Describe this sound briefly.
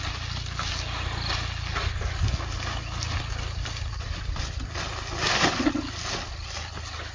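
Rustling and knocking of mats and a cloth tarp being laid out and smoothed on a raised wooden sleeping platform, over a steady low rumble.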